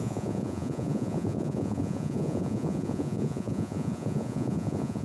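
Electric fan running close by, a steady rushing noise.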